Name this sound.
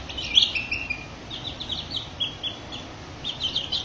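chicks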